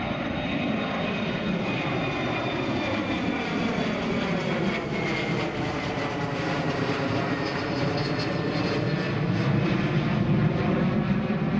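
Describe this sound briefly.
Twin turbofan engines of an Embraer E-Jet airliner at climb power just after takeoff: a loud, steady jet roar with a high whine that slowly falls in pitch as the plane passes overhead and climbs away.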